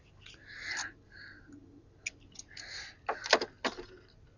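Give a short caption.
Scattered clicks and rustling from hand tools and electrical wiring being handled.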